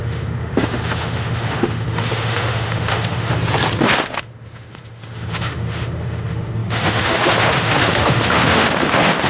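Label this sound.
car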